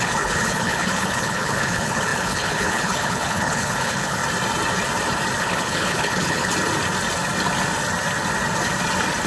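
Water running steadily from a kitchen faucet into the sink at full flow, an even rushing sound.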